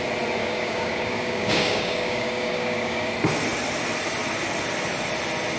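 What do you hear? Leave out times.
Steady mechanical hum and hiss of workshop machinery.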